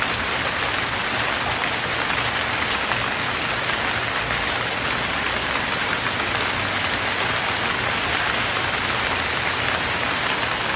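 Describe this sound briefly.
Steady rain falling, an even hiss.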